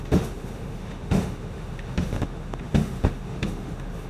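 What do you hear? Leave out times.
Scattered light knocks and thumps, about eight at irregular intervals, as a sheet of puff pastry is laid on and rolled up by hand on a stainless steel bench, over a steady low hum.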